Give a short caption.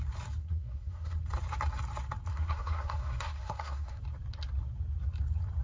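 Dwarf hamster chewing crunchy compound pellet food: quick, irregular small crunches and clicks, over a steady low hum.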